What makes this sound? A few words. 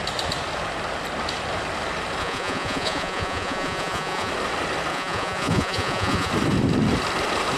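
diesel locomotive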